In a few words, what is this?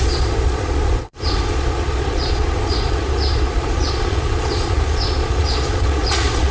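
animal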